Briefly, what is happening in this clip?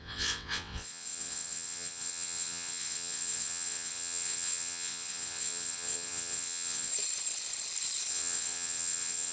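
Mill-drill spindle running and drilling aluminium plate.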